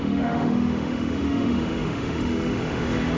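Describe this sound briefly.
Street traffic close by: small motorcycle engines and a motorcycle tricycle running as they pass, with cars going by, a steady loud rumble that swells as each vehicle passes.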